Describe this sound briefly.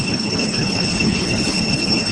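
Steady high-pitched insect drone, an unbroken buzzing tone, over low, even background noise.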